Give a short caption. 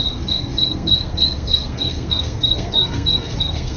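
Hand-fed nestling birds cheeping to beg for food.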